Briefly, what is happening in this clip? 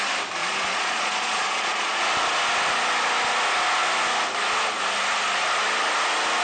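Lifted Chevrolet pickup mud truck's engine running hard at high revs as it churns through a water-filled mud pit, its big tyres throwing mud and water.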